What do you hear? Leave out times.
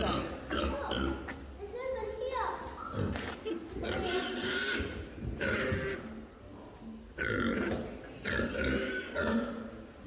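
Pigs grunting in a pen, heard among voices.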